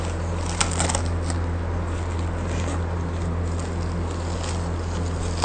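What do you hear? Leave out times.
Packaging being opened and handled by hand: crackling and scraping with scattered sharp clicks, over a steady low hum.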